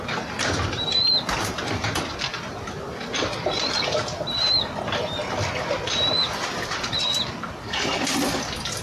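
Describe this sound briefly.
Domestic pigeons feeding on scattered grain, with pecking knocks and wing flaps.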